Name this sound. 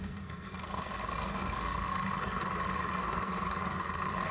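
paramotor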